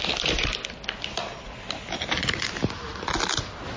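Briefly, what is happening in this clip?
A cat rooting in a plastic tortilla-chip bag: the bag crinkles and rustles in irregular crackly bursts.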